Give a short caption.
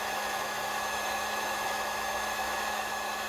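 Electric heat gun running steadily, its fan blowing with a constant hum, as it heats solder-seal wire connectors so the solder melts and the heat-shrink sleeve seals the joint.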